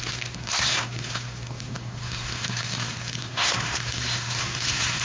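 Foam-bead slime (floam) squeezed and pulled apart by hand, crackling and crunching, with louder tearing bursts about half a second in and again about three and a half seconds in.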